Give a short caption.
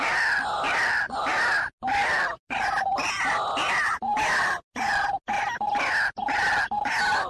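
White-breasted waterhen (ruak-ruak) lure call.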